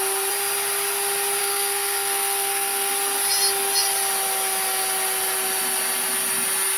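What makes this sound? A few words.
die grinder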